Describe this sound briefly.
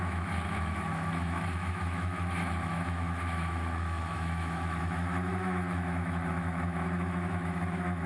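Four Turnigy 2217 1050kv brushless outrunner motors spinning 10x4.5 slow-fly propellers on a homemade quadcopter in flight, a steady multi-pitched drone whose pitches waver slightly, heard up close from the craft itself.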